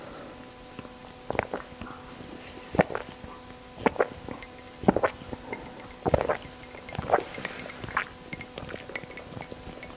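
A person gulping down raw quail eggs from a glass mug, in separate swallows about once a second.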